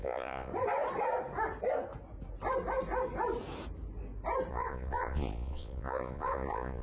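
A dog barking repeatedly in quick runs of short barks and yips.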